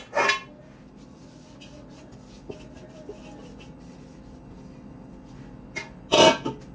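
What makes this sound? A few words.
food mixing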